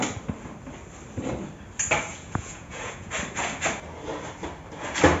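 Scattered light knocks and clicks with the vacuum cleaner's motor off, typical of its plastic wand and floor nozzle being handled and set down on a hard floor. The loudest knock comes near the end.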